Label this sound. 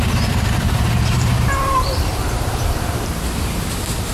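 dog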